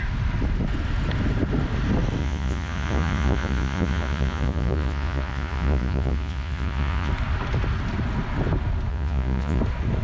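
Wind rushing over the microphone of a camera riding on a road bicycle at speed, a steady low rumble.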